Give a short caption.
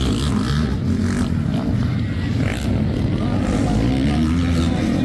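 Motocross dirt bike engines revving up and down as the bikes race around the dirt track, the pitch rising and falling over and over.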